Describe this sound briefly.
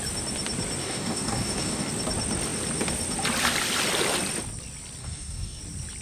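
Marsh ambience: insects trilling steadily at a high pitch, with scattered short bird calls.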